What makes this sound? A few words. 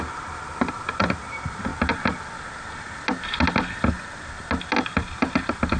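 clicks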